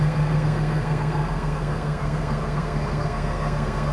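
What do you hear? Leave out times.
AGCO Challenger MT575D tractor's diesel engine running steadily, heard from inside the cab, with a strong even low hum while the loader hydraulics lift the front-end loader very slowly.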